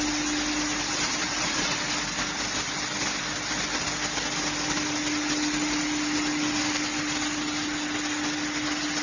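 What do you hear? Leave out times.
Wood hammer mill running and crushing wood chips fed in from a belt conveyor: a loud, steady machine noise with a constant hum underneath.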